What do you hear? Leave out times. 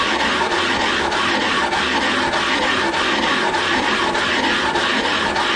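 DIY tubular linear motor running fast.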